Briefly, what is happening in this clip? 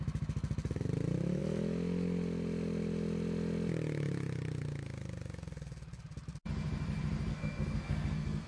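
A modified Yamaha NMax 155 scooter's single-cylinder engine idling with a fast, even putter.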